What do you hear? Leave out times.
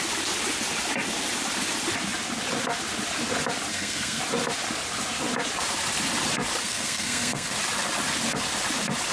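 Kitchen knife chopping a red onion on a wooden cutting board.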